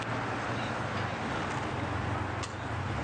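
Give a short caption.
Street traffic: a motorcycle and cars passing slowly, with a steady low rumble and a few faint clicks.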